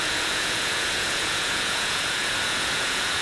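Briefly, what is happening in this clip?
Impact wrench hammering steadily and very loudly on the center screw of a three-jaw gear puller, forcing a seized cone out of a car's suspension compression arm.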